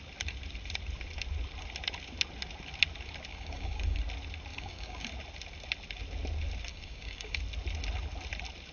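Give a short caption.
Underwater ambience under the pier: a steady low rumble that swells now and then, with a constant crackle of sharp clicks and a faint on-and-off hum.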